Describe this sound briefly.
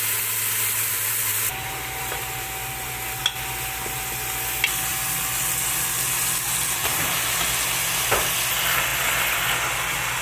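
Garlic, onion and ground beef sizzling in oil in a metal pot while being stirred, with scattered clicks of a wooden spatula against the pot and a steady low hum underneath.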